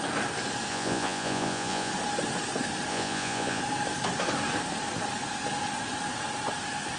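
Small live-steam locomotives standing in steam: a steady hiss with a thin steady tone running through it, and a few sharp metallic clicks.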